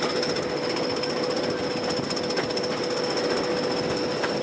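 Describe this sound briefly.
Class 20 diesel locomotive D8188's English Electric 8SVT turbocharged V8 working under power, a loud, steady hammering clatter.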